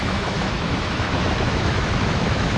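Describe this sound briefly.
Car driving along a winding road.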